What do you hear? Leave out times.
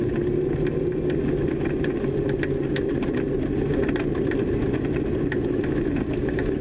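Twin Honda 225 V6 four-stroke outboard motors running steadily at cruising speed under way.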